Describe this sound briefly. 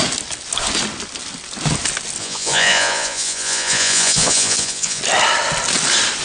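Water sloshing and splashing at the side of a boat, with scattered knocks and rustling, as a hooked pike is hauled in on a float-circle line and landed.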